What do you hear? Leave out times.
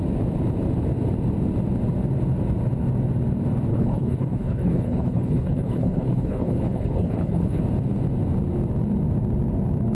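Porsche 911 Turbo (997)'s twin-turbo flat-six heard from inside the cabin at track speed, under a steady loud rush of road and tyre noise. The engine note rises several times as the car accelerates.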